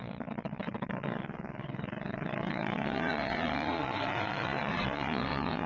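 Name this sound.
engine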